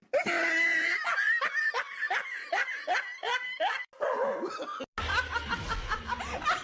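A woman laughing hard in quick, high-pitched repeated bursts. About four and a half seconds in, the sound changes abruptly and a low steady background comes in under the continuing laughter.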